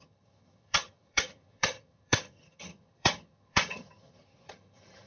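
A hand hammer striking rock at the bottom of a trench, about seven sharp blows at roughly two a second, starting about a second in, as stone is broken up during excavation. The blows stop near the middle and a faint rustle of soil and stones being handled follows.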